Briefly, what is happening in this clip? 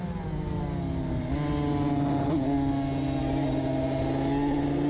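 Carbureted TM SMR 125 two-stroke supermoto engine under way through an aftermarket full exhaust, revving up through the gears with its pitch dropping back at each shift.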